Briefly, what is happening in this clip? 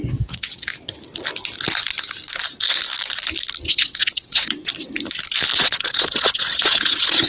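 A hockey card pack's wrapper being torn open and crinkled by hand.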